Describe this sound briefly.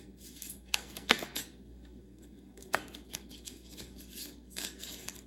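A deck of cards being shuffled and handled: faint, scattered rustles and light taps.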